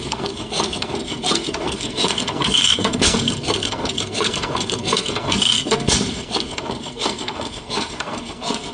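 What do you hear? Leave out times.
Fairbanks-Morse 6 hp Type H hit-and-miss engine running on propane.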